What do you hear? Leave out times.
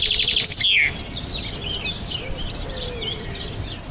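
Wild birds singing.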